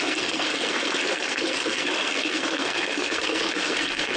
Largo do Dr. José Frederico Laranjo, Castelo de Vide, Portugal - Public Fountain
Stream from ta public fountain, water sounds, birds. Recorded with a AT4025 into a SD mixpre6
14 June 2019